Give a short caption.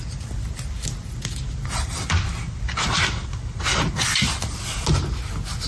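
Hard plastic action figure being handled: fingers rubbing on the plastic.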